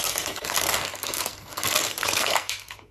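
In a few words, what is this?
packaging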